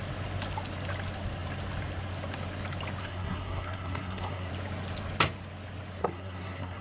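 Steady low hum and hiss of outdoor ambience by the water. A single sharp click comes about five and a half seconds in, with a smaller knock just after, as a hand works a piece of metal hardware at the boat's transom.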